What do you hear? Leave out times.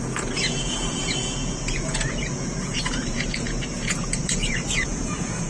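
Budgerigars chirping in short scattered calls with a few brief warbling phrases, some louder calls standing out, over a steady high hiss.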